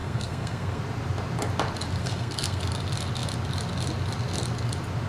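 Small T5 Torx screwdriver working the tiny screws of a phone's metal connector bracket: faint, scattered clicks and scrapes over a steady low hum.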